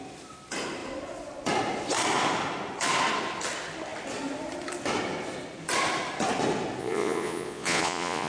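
Badminton racket strings striking feathered shuttlecocks in full underhand hits, a series of sharp smacks at uneven intervals, with the sports hall echoing after each.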